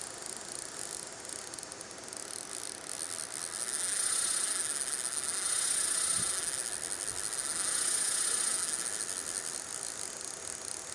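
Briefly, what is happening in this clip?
Outdoor riverside ambience.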